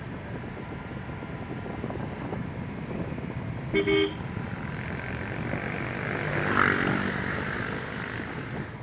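Car driving with a steady engine and road rumble. About halfway through, a car horn toots once, briefly. Near the end a louder rush of noise swells and fades.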